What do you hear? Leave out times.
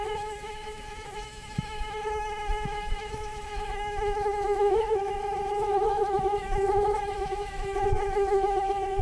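Mosquito in flight, its wingbeat making a steady whine with a slightly wavering pitch.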